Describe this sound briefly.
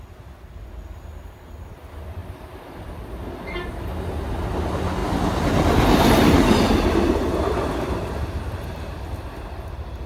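SEPTA Route 101 Kawasaki light-rail trolley car running past on steel rails.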